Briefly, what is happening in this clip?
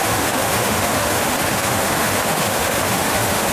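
Waterfall and cascading water: a steady, even rush of falling water with no breaks or changes.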